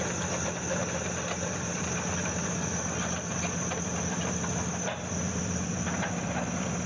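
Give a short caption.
Cat 320D long-reach excavator's six-cylinder diesel engine running steadily under load as the long arm digs and swings, with a steady high-pitched whine over it and occasional knocks.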